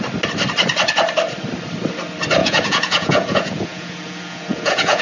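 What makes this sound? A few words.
saw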